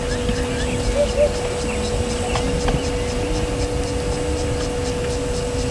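Outdoor bush ambience: a low, steady rumble with a steady hum over it, and a few faint chirps scattered through.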